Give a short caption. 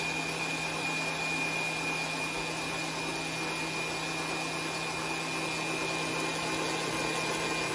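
Electric stand mixer's motor driving a balloon whisk through cream, whipping it until stiff.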